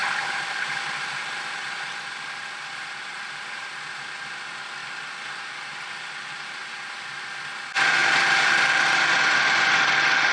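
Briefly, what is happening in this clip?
A machine running steadily with a high, even whine, heard in three stretches that are cut together.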